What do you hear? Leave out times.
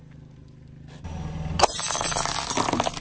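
Car tyre rolling slowly over objects on asphalt and crushing them: crackling and crunching.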